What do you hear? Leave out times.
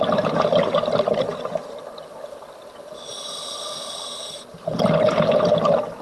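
Scuba diver breathing through a regulator.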